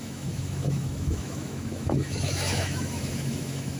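Wind buffeting the microphone with a steady low rumble, over small sea waves washing against a concrete shore embankment; one wash of surf comes through more clearly a little past halfway.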